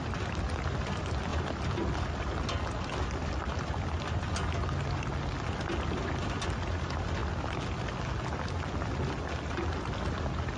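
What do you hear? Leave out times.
Steady rain falling on wet fallen leaves and grass: a constant hiss with many separate close drops ticking on the leaves.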